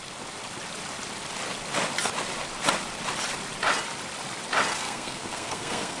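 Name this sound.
stream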